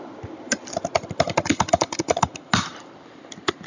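Typing on a computer keyboard: a quick run of keystrokes lasting about two seconds, then a single click or two near the end.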